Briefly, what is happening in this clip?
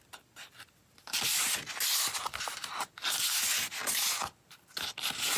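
Sheets of printed paper being handled and shuffled one after another: a steady run of short rustles and crinkles as pieces are picked up, flipped and laid down, with brief pauses between them.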